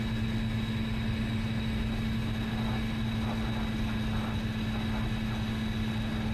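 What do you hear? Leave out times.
Steady hiss of a lit glassblowing bench torch over a constant low mechanical hum, unchanging throughout.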